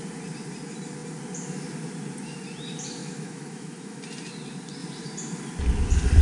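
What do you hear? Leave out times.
Woodland birds giving scattered short chirps.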